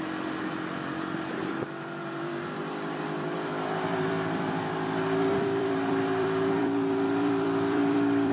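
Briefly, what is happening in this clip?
Speedboat's outboard motor running at speed over the rush of the wake and spray.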